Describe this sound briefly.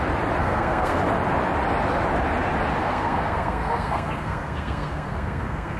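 Outdoor background noise.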